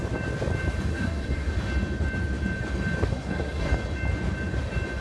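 Freight cars loaded with wind turbine blades rolling past close by: a steady loud rumble of steel wheels on rail, with scattered clicks over rail joints and a thin steady high whine throughout.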